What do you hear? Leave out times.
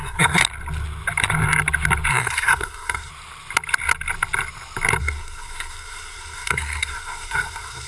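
Windsurf board sailing at speed, heard from a boom-mounted GoPro in its waterproof housing: a low wind rumble, rushing water and spray tapping the housing.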